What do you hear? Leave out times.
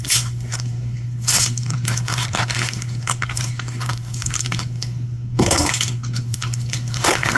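A vacuum-sealed plastic packet of rye bread being torn open by hand, in scattered crackles and rips of the plastic at irregular moments.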